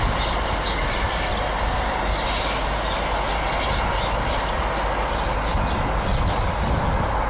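London Midland Class 350 Desiro electric multiple unit running away along the track, a steady rumble and hiss of wheels and traction.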